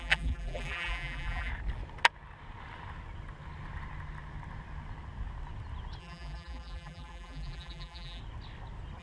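Splash of a released bass dropping back into the water at the start, with two sharp clicks in the first couple of seconds. Then a steady low rumble of wind on the microphone, with faint high ticking near the end.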